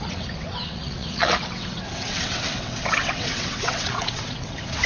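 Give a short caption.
Hands splashing and sloshing in shallow pond water among plants as a fish trap is felt for and pulled free.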